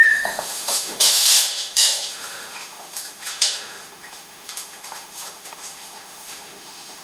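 A dog eating food off a hard plastic plate on a laminate floor: a brief high whistle-like tone at the start, several sharp clattering knocks within the first two seconds and one more about three and a half seconds in, then faint scattered clicks of teeth and nose against the plate.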